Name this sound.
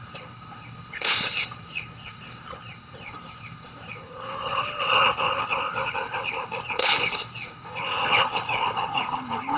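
staple gun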